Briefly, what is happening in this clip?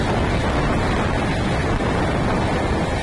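Loud, steady rush of wind buffeting the microphone, over the low rumble of a moving Mumbai suburban local train.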